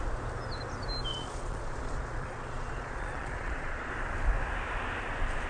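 Steady low rumble of a distant engine, with a rushing hiss that swells in the second half, and a few short bird chirps about half a second in.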